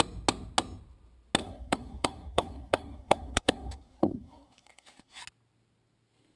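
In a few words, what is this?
hammer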